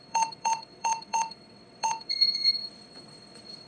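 Wall-mounted home security keypad beeping as buttons are pressed: six short beeps of the same pitch, one per key, then a quick double beep at a higher pitch.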